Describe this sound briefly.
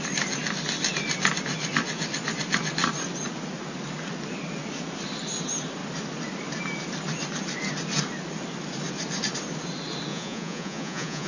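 Green nylon abrasive pad scrubbing the brass tip of a boxwood folding rule: a faint, steady scratchy rubbing in quick short strokes.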